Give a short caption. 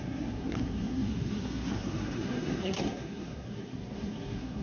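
Steady machinery hum of rooftop HVAC equipment running, with three sharp clicks or knocks.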